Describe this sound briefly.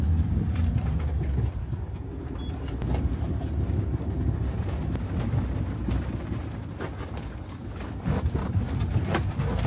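A vehicle driving, heard from inside the cabin: a steady low rumble of engine and road noise.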